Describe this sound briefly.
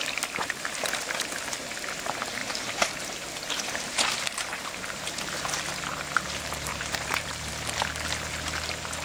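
Fish deep-frying in hot oil: a steady, dense sizzle full of small crackles as the fish crisps.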